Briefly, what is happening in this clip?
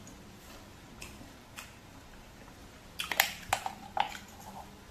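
Plastic screw cap being twisted off a juice bottle.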